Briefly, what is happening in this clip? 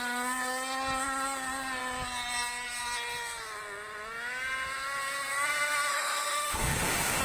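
Radio-controlled speedboat running flat out.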